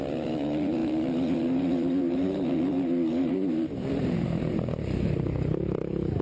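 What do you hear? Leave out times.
Motocross bike engine heard from onboard, loud and continuous, its pitch repeatedly climbing and dropping as the throttle is opened and closed around the track.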